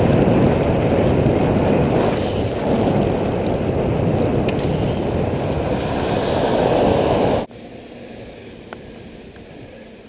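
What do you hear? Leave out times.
Wind rushing over a bicycle-mounted camera's microphone, along with road noise from a road bike riding at speed: a steady rushing noise with a few sharp clicks.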